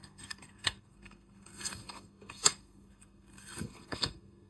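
Pokémon trading cards being flipped through in the hand: soft sliding rubs of card on card and a few sharp snaps as each card is moved, the sharpest about halfway through.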